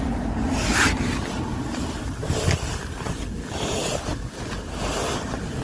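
Wind buffeting the phone's microphone, a steady low rumble, with a few brief handling scrapes along the way.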